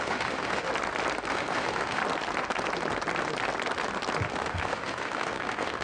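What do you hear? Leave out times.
Studio audience applauding.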